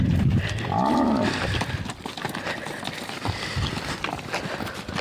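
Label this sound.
cattle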